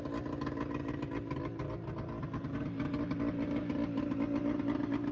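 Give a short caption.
A 1977 Arctic Cat Jag 2000 snowmobile's two-stroke engine running while the sled stands still.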